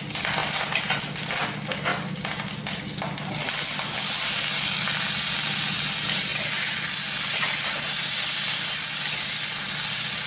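Curry leaves crackling and spluttering in hot oil with urad dal in a clay kadai as they are stirred. About three and a half seconds in it gives way to a steady, louder sizzling as boiled chickpeas are tossed and stirred in the pan with a perforated ladle.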